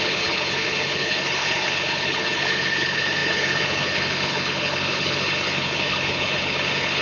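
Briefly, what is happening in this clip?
Tractor engine running steadily, driving a PTO water pump that is drawing water from a canal.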